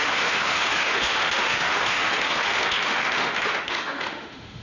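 Audience applause, many people clapping, dying away near the end.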